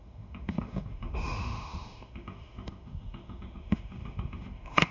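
Handling noise from fingers on a phone held outdoors: low rubbing and rumble, a swell of noise about one and a half seconds in, and two sharp clicks near the end, the second louder.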